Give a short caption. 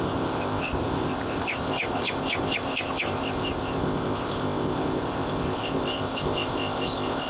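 Songbird singing in a tree.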